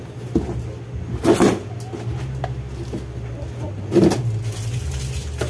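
A cardboard box being opened: a knife slitting the packing tape and the cardboard flaps being handled, with small clicks and two short, louder rasps, the loudest about a second in and another about four seconds in.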